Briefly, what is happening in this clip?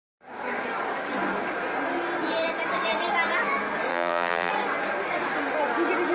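Crowd chatter.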